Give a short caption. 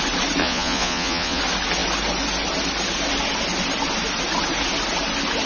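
Small rocky stream running and trickling, with a steady high-pitched hiss over it.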